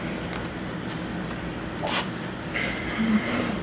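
Forks twirling noodles on plates, faint and quiet, with one short scrape about two seconds in.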